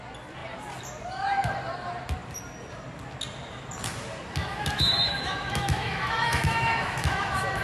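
Volleyball bounced repeatedly on a hardwood gym floor, a string of bounces under a second apart in the second half, in a large, echoing gym with players' and spectators' voices.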